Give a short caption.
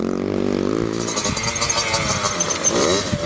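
Dirt bike engines revving, their pitch rising and falling with the throttle.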